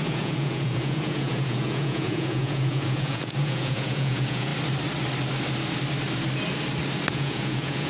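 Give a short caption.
Steady mechanical hum and rumble, even throughout, with a strong low drone and a hiss over it.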